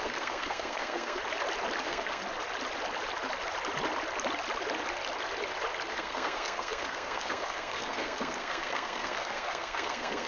winter river night
recorded in stereo on a Zoom 5, December 2021, at night after the nearby highway was quiet, the Tsolum River, north of Courtenay BC 06:22
flow, flowing, river, water